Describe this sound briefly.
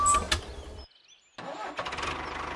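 Tractor engine running.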